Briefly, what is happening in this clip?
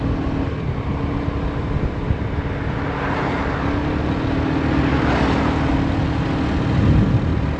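Motor scooter engine running while riding along a road, its note shifting in pitch a few times with speed, under heavy rushing noise from wind and the road.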